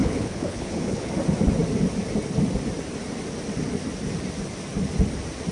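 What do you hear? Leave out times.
Heavy rain and a fast floodwater torrent rushing down a street make a steady, dense rushing noise, broken by a few short low thuds.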